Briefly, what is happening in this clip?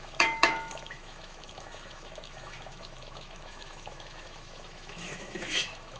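Fish curry bubbling at a boil in a metal pot, with a few ringing clinks of a steel ladle against the pot.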